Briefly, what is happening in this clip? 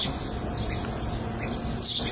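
European bee-eaters calling.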